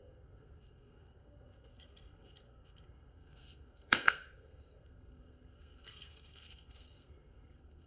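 Seasoning shaken from a plastic spice shaker onto chopped greens in a ceramic bowl: a few light rattling shakes, then a sharp double click about four seconds in, and a soft sprinkling of salt later on.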